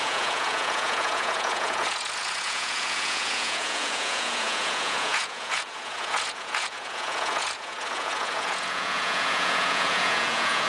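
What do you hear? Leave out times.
Diesel engine of an old Bray wheel loader running.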